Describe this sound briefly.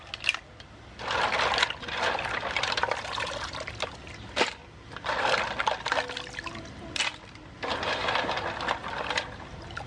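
Green-lipped mussels being washed by hand in a metal basin of water.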